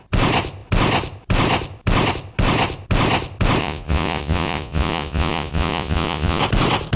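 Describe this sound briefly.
A long, regular run of sharp bangs, each with a short ringing tail.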